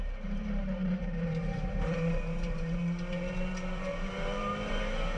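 Peugeot 206 RC's 2.0-litre four-cylinder engine running hard at high revs under full acceleration, heard inside the stripped, roll-caged cabin along with road noise. Its pitch dips slightly about half a second in, then climbs steadily.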